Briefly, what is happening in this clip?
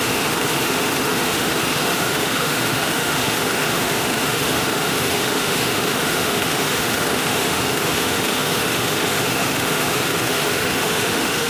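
Engine of a motorized outrigger boat (bangka) running steadily and loudly while under way, heard from on board.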